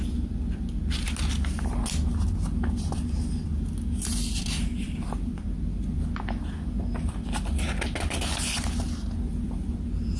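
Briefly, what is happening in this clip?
Pages of a thin paperback book being turned and handled: paper rustling and crinkling in several short bursts, over a steady low hum.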